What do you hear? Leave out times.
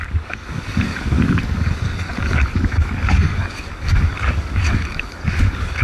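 Whitewater river churning around an action camera in a waterproof housing during a swim in the rapids.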